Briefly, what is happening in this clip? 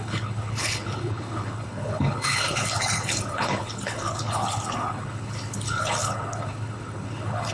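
Light kitchen handling at a table.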